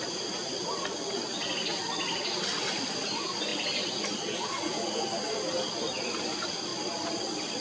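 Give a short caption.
Steady high-pitched drone of insects, several constant tones at once, over forest ambience.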